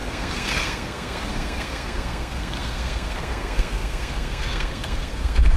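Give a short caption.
Water rushing and splashing along the hull of a Drabant 27 sailboat under sail, with wind buffeting the microphone as a steady low rumble.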